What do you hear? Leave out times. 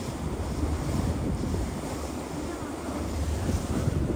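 Wind buffeting the microphone on the deck of a moving river cruise boat, a gusting low rumble over the steady rush of the boat's passage through the water.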